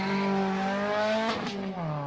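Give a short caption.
Rally car engine revving up and down over and over as the car slides and spins on tarmac, with tyres squealing at times.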